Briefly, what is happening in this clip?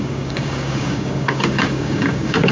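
Light, irregular plastic clicks and taps from a hand handling the plastic handles of LED light sticks.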